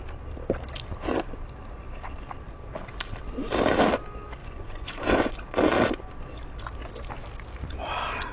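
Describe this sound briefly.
Close-miked mukbang eating of spicy instant noodles.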